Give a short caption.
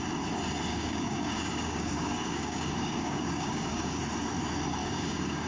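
Convair 580's Allison 501 turboprop engine running steadily, its propeller turning, a steady high whine over a low drone.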